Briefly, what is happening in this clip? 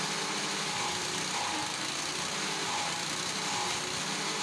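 Small petrol engine running a forage chopper as corn stalks are fed in. The engine note dips briefly under load several times and recovers.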